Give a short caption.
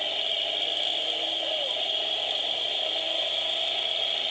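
A 1970 Chevrolet pickup's rear tyre spinning on wet concrete in a burnout: a steady, high squeal and hiss of rubber, with the engine held at high revs underneath.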